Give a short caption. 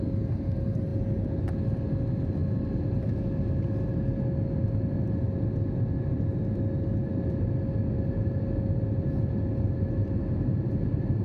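Jet airliner cabin noise at a window seat in flight: the steady rush of engines and airflow, deep and even.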